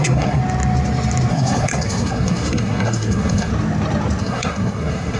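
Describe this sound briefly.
Scania K360IB coach heard from inside the cabin while cruising: a steady engine drone with a faint thin whine over it, and scattered clicks and rattles.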